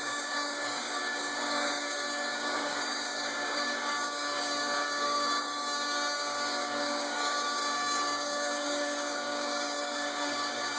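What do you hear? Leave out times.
Precix Industrial 11000 CNC router carving lettering into a sheet: the spindle and cutter make a steady whine of several held pitches over an even cutting noise, without a break.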